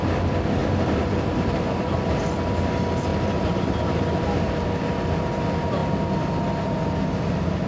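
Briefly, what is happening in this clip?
Iveco Crossway bus's diesel engine idling steadily while the bus stands still, with a thin steady whine above the low engine note.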